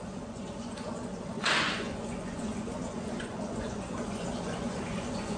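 A single sharp knock about two seconds in, over a steady low hum.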